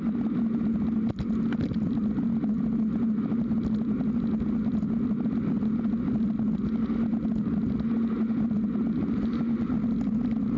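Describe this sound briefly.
Steady, loud riding noise from a camera mounted on a Giant Roam 2 hybrid bicycle: wind and the shaking of the mount over the tyres rolling on pavement.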